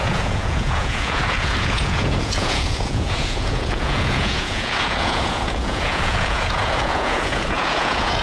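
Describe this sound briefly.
Heavy wind rushing over an action camera's microphone while skiing downhill at speed, with the hiss and scrape of skis on hard-packed snow surging through the turns.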